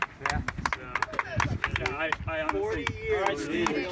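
Scattered hand clapping from a few people, sharp irregular claps a few times a second, mixed with chatter and laughter.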